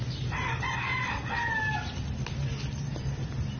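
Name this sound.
rooster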